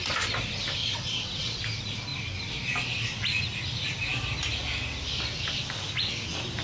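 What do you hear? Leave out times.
White-rumped shama (murai batu) calling in its cage.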